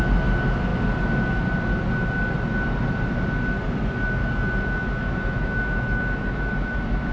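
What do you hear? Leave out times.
M62BF diesel locomotive's engine running with a rough, steady beat.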